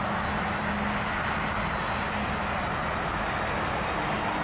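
Jet engines of a McDonnell Douglas MD-11 freighter running steadily at low thrust as it taxis, an even roar with a faint high whine.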